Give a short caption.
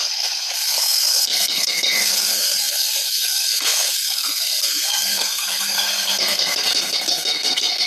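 Steel hammer handle worked inside a motorcycle's sheet-steel fuel tank through the filler neck to push a dent out from within.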